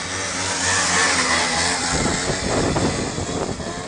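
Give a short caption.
Scooter engine revved hard while its rear wheel spins on ice in a burnout.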